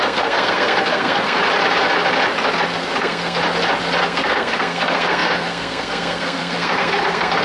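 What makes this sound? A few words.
typesetting machine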